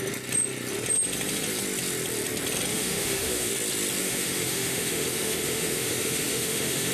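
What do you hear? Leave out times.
Jawa Babetta 210 moped's small single-cylinder two-stroke engine running.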